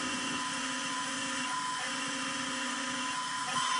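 Makita trim router spinning a small end mill at high speed, a steady whine as it mills crown slots into the end of a metal rod. It gets a little louder near the end.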